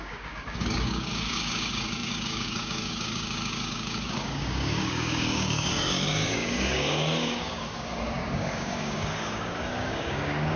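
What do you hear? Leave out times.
Straight-piped VW Golf Mk6 1.6 TDI four-cylinder diesel running loudly, its exhaust note rising and falling as it is revved.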